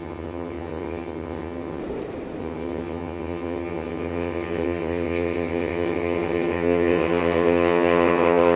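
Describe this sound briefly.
Street ambience.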